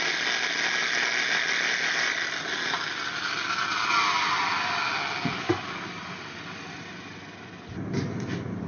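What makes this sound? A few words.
sanding disc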